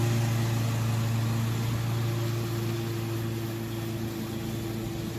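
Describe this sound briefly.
Gravely ZT HD 52 zero-turn mower running with its blades engaged, mulching dry leaves through its mulch kit: a steady engine drone.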